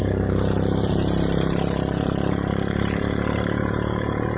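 A motor vehicle's engine running at a steady pitch, growing louder to a peak about one and a half seconds in and then slowly fading, as a vehicle passing on the road.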